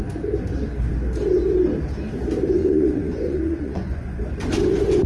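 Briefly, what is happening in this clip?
Feather-footed domestic pigeons cooing, a steady series of low coos one after another.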